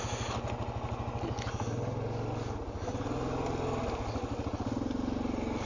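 Yamaha Grizzly 700 ATV's single-cylinder engine pulling through deep mud, running in steady even pulses. The revs rise about one and a half seconds in and again from about two and a half seconds in.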